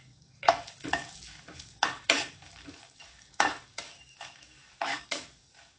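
Steel spoon stirring and scraping chopped almonds around a nonstick frying pan, in about a dozen short, irregular strokes, while the almonds fry in ghee with a faint sizzle.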